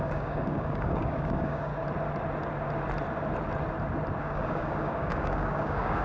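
Car driving at highway speed: steady road and wind noise with a faint steady whine.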